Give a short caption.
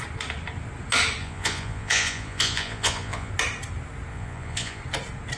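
Hand tools and bolts clicking and tapping against motorcycle parts: sharp, irregularly spaced clicks as the front fender bolts are taken out with a T-handle driver and the plastic front fender is fitted.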